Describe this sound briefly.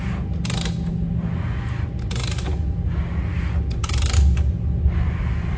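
A socket ratchet on the crankshaft nose of a 528 cubic inch Gen 2 Hemi, turning the crank over by hand.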